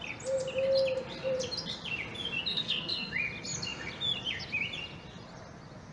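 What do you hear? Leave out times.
Songbirds chirping and twittering in a birdsong recording.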